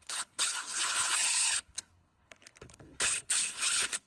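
Cordless driver with a socket extension spinning in two short runs, about a second each, running down the fasteners that hold the air filter housing and carburetor on the trimmer's mounting studs. The motor pitch bends as it runs. Small clicks of handling come between the runs.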